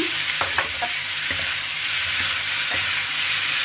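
Beef ribs, onions and chillies sizzling in a stainless steel wok while a spatula stir-fries them, with a steady frying hiss and the spatula knocking and scraping against the pan several times.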